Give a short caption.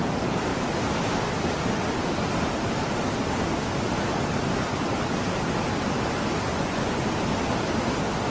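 Mountain stream cascading over boulders in a small waterfall: a steady, unbroken rush of water.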